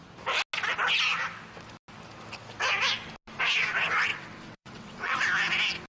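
Two cats fighting, giving four harsh screeching yowls about a second apart.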